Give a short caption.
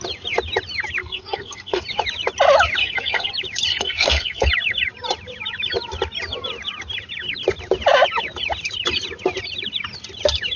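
Grey francolin chicks chirping continuously: many rapid, high, short falling peeps overlapping, with scattered louder, sharper calls. A single dull knock sounds late on.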